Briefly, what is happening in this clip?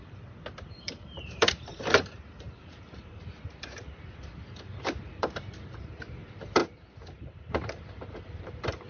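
Irregular clicks, taps and knocks of a car's rear license plate and its frame being handled and screwed on against the trunk lid, over a low steady background rumble.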